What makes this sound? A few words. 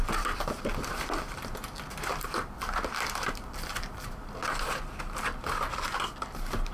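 card packs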